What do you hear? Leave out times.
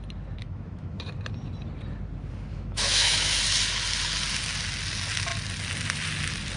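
Foraged greens sizzling loudly as they are tipped into a hot frying pan.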